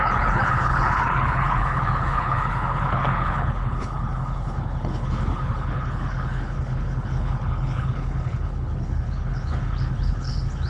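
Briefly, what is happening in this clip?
Steady low rumble of motor-vehicle traffic.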